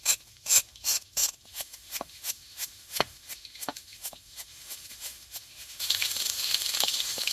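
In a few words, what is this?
scraping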